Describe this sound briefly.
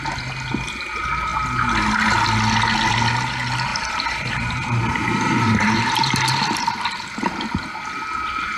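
Water rushing and churning past an underwater camera on a moving boat, heard underwater.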